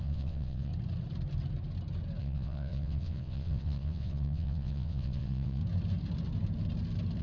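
Steady low engine and road drone heard from inside a moving vehicle's cabin.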